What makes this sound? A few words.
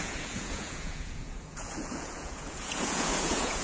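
sea waves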